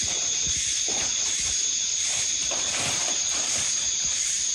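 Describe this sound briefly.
Insect chorus in the forest.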